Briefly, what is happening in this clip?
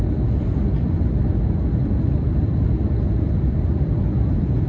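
Airbus A321neo with Pratt & Whitney geared turbofan engines, heard from inside the cabin during the climb after takeoff: engine and airflow noise as a loud, steady, deep rumble.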